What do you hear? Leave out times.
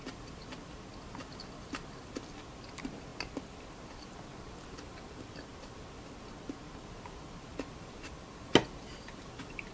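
Light, scattered clicks and taps of things being handled at a dinner table.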